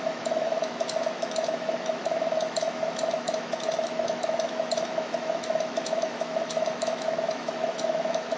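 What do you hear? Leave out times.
Morse code (CW) on the 20-metre amateur band from a radio transceiver: a keyed, mid-pitched tone over steady band hiss.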